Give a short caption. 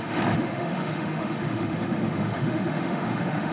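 Boat engine idling with a steady low rumble, broken by a few short sharp clicks.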